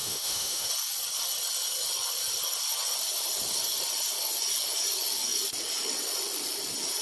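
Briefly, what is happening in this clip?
Handheld electric stone cutter with a diamond blade wet-cutting through a granite slab, water fed onto the blade by a hose. The blade runs under load in the stone with a steady, high-pitched whine and hiss that does not let up.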